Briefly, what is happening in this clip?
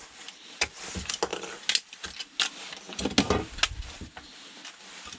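A cordless electric screwdriver's motor whirs.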